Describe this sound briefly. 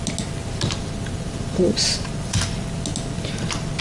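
Computer keyboard keys tapped in short, irregular runs as small numbers are typed into form fields.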